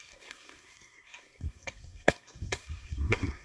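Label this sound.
knocking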